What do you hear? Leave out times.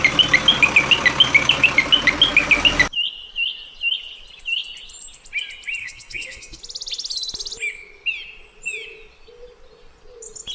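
Birds chirping.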